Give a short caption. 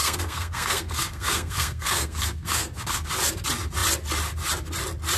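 Hardened Bondo fiberglass filler being hand-sanded with 80-grit sandpaper on a drywall sanding tool.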